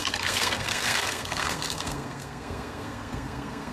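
Clear plastic wrap crinkling as it is handled and peeled off a baked cookie layer, a run of crackly rustles over the first two seconds that then dies away.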